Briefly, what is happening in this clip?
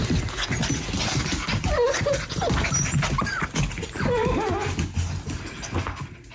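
F1b goldendoodle puppy playing on a blanket and dog bed on a tile floor: irregular scuffling and puppy sounds.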